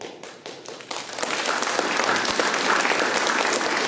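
Audience applause after a piano piece: a few scattered claps start it, and about a second in it swells into steady, full applause.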